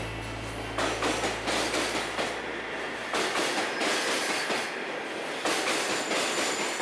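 Container freight train's wagons rolling past close by, wheels clattering rhythmically over rail joints about once a second. A steady low hum underneath stops about three seconds in.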